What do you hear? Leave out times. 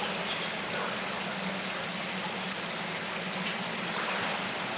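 Steady rush of water flowing along a storm-drain collector pipe.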